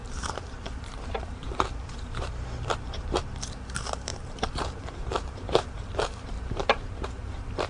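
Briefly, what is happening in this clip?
Close-miked crunching and chewing of crispy breaded fried calamari rings.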